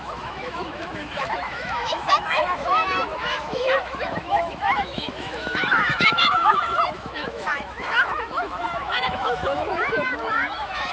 Krauthügel, Hans-Sedlmayr-Weg, Salzburg, Österreich - first snow
first snow: children sledding and sliding down sacks